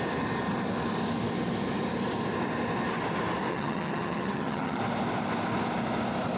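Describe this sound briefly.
Automated side-loader garbage truck's engine running steadily at idle.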